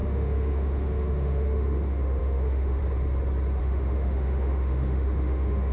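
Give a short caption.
Fishing boat's engine running steadily under way, a loud low drone over a haze of wind and water noise.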